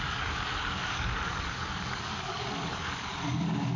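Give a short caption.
John Deere tractor's diesel engine running steadily under load while driving a rotary tiller through flooded paddy mud, with a hiss of churned water and mud.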